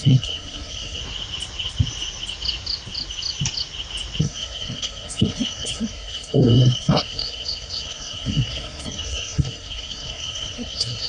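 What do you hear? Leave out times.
Crickets chirping in a steady pulsing trill, with scattered soft knocks.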